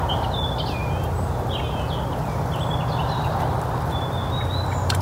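Small birds chirping, short high calls coming one after another, over a steady low rumble, with a few sharp clicks near the end.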